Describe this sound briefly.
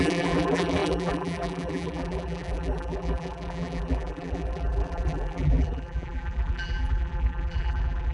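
Diesel locomotive horn sounding a multi-note chord as the train approaches.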